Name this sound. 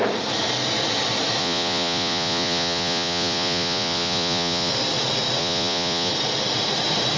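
jet aircraft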